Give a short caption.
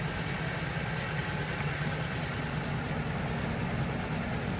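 Engine-driven mobile rice mill (huller and polisher) running steadily with a deep, even hum.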